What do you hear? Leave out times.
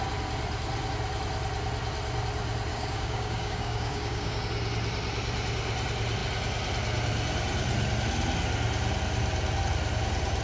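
Victory Vision's 106-cubic-inch Freedom V-twin engine idling steadily.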